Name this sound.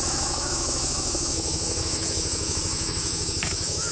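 cocktail shaker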